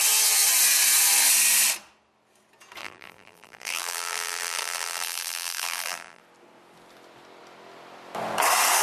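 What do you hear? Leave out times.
Cordless power saws cutting through wooden wall studs.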